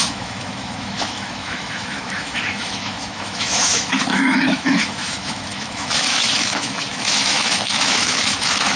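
Chihuahua puppies play-wrestling on a blanket: scuffling and rustling of fabric, louder and busier from about five and a half seconds in, with a short squeak from a puppy a little before the middle.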